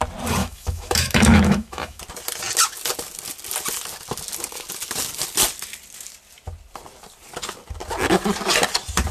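A cardboard blaster box of trading cards being handled and torn open by gloved hands: irregular tearing and crinkling of cardboard and wrapper, loudest in the first couple of seconds and again near the end.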